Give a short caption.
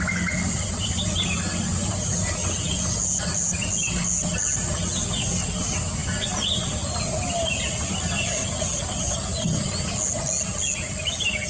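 Natural ambience of insects and birds.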